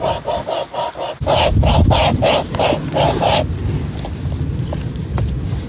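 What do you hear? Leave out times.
Flexible wire saw strung in a handmade bow-saw frame rasping back and forth through a green oak sapling in quick, rhythmic strokes.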